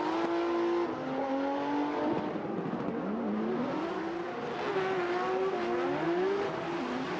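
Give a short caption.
Two drift cars in a tandem run, engines revving hard, their pitch climbing and falling again and again as the throttle is worked through the slides, over the hiss and squeal of spinning rear tyres.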